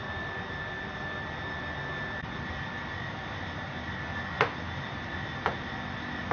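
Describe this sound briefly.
Chef's knife knocking on a plastic cutting board while slicing.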